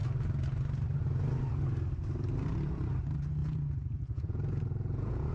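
Honda CRF110F pit bike's small single-cylinder four-stroke engine being ridden, its revs rising and falling with the throttle, with the bike clattering over rough ground.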